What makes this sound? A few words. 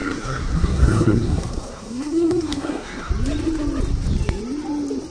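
pigeon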